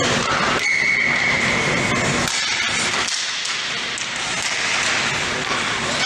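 Ice hockey game: a referee's whistle blows for about a second and a half, then a few sharp clacks, over steady crowd and rink noise.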